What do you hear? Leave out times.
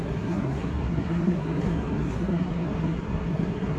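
Inside a trolleybus standing still.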